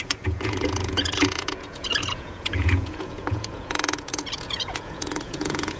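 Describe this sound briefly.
Irregular clatter and scraping of brick and mortar debris.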